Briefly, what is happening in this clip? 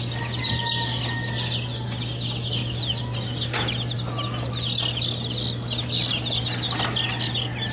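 Young chicks peeping nonstop in a brooder: many rapid, high cheeps overlapping, over a steady low hum.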